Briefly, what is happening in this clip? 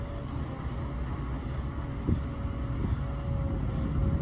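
Diesel engine of a Shannon-class lifeboat's tracked launch-and-recovery tractor running under load as it drives across shingle, a steady low drone with a held whine.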